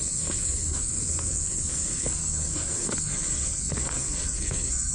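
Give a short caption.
A steady high-pitched chorus of summer cicadas, with scattered footsteps and small clicks over it.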